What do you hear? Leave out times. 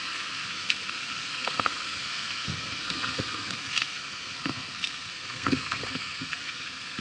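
Kayak being paddled through floodwater: water splashing and dripping from the paddle.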